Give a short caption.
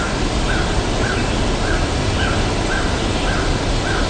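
Steady rush of a forest stream.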